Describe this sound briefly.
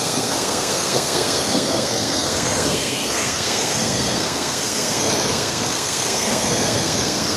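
Pressure-washer jet rinsing rock and grit off a car wheel.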